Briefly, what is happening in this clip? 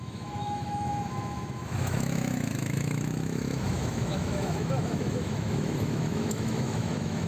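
Steady traffic noise of a busy city road: engines and tyres of passing cars and motorcycles.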